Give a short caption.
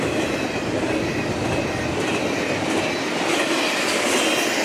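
Real train passing.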